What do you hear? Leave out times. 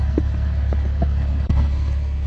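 Heavy vehicles idling with a steady low rumble.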